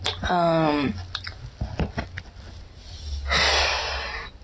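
A woman's short falling hum near the start, a sharp click about two seconds in, then a long breathy sigh lasting about a second that trails off.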